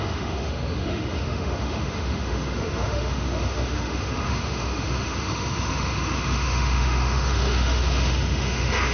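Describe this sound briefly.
Dense city street traffic: a steady wash of engines and road noise.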